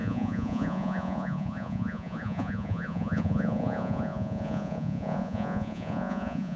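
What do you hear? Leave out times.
Motorcycles running in close traffic, with engine and road rumble throughout.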